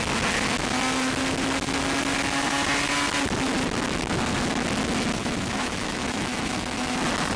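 Suter MMX500's 576 cc V4 two-stroke engine running hard at high revs, heard from an onboard camera under heavy wind rush. Its note holds steady and then drops slightly in pitch about three and a half seconds in.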